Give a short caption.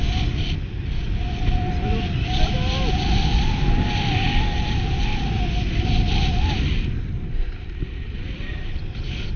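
Wind rumbling on the microphone of a first-person camera as a snowboard rides fast through powder, the board hissing over the snow in long stretches. A thin wavering whistle-like tone comes and goes over the rush.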